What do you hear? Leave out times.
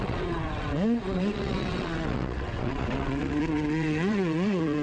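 Yamaha YZ125's single-cylinder two-stroke engine under hard riding, heard from on the bike: the engine note climbs through the gears, drops, and climbs again over and over, with quick throttle blips and chops around the turns.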